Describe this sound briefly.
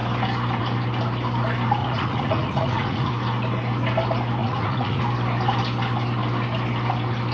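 Water trickling and bubbling in an aquarium, with small irregular drips over a steady low hum.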